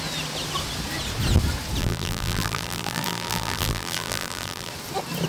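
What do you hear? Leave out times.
Chickens clucking softly in the yard.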